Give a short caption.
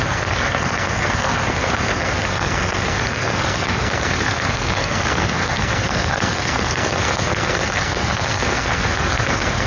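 Steady rain falling on a heavy-duty tarp shelter overhead and on the wet ground around it: an even hiss with scattered sharper taps of single drops.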